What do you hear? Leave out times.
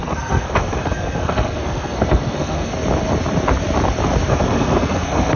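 Wind buffeting the microphone on a fast-moving motorboat, over the steady hum of its outboard motor and the rush of the wake.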